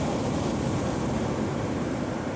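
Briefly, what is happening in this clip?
Surf breaking on a sandy beach.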